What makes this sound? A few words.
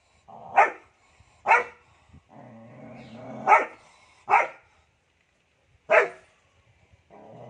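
dog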